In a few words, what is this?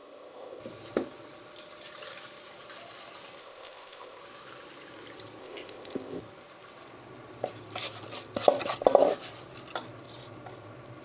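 spoon stirring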